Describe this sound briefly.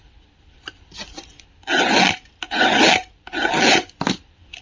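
Ribbed plastic pop tube toys being stretched, bent and squeezed, the corrugations crackling and clicking in short bursts.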